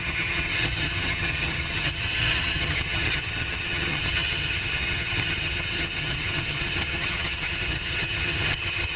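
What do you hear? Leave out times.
Ultralight airplane's engine and propeller running steadily in flight.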